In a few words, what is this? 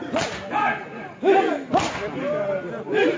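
chest beating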